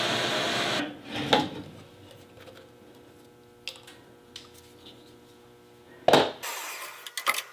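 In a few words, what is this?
drill press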